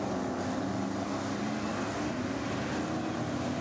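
A pack of V8 dirt-track stock cars racing, several engines running at once in a loud, steady drone.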